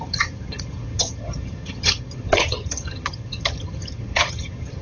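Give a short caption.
Close-up eating sounds: wet chewing and mouth smacks of palabok noodles, with a plastic fork clicking in a plastic bowl, in short irregular bursts.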